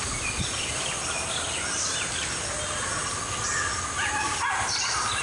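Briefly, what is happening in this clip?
Outdoor ambience of small birds chirping and calling, with a steady high insect hiss underneath.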